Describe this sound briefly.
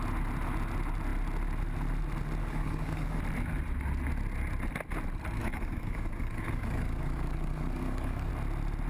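Onboard sound of a Briggs & Stratton single-cylinder four-stroke kart engine running at racing speed. Its pitch rises and falls with the throttle through the corners, under a steady rush of wind noise on the microphone.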